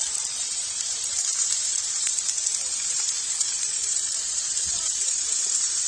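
Sliced meat sizzling on a small camp-stove grill plate: a steady high hiss with fine crackling.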